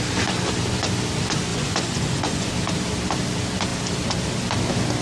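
Evenly spaced sharp ticks, about two a second, over a low steady hum in a quiet room, with a brief louder rustle near the end.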